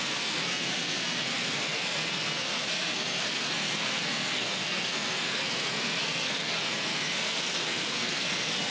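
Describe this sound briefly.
Large waterfall close by.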